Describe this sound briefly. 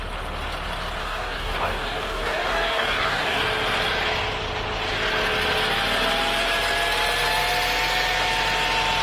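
Rollback tow truck's engine running steadily.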